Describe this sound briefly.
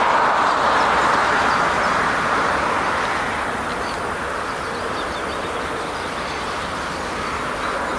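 A vehicle passing close by.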